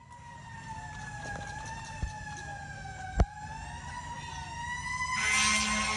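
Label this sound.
fire engine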